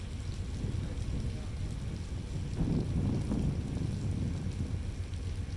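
Steady rain falling on a station platform and tracks, over a constant low rumble, with a brief louder swell of low sound about three seconds in.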